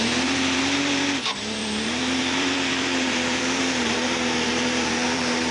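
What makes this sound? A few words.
tractor engine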